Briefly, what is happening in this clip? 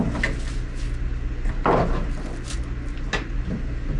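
Rope lines being handled: a tug line pulled through a bungee loop and cinched, giving scattered soft rustles and brushes of rope.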